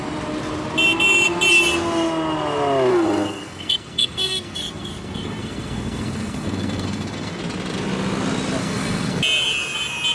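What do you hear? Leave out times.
A procession of many motorcycles riding slowly past, with engines revved over and over so the pitch keeps rising and falling.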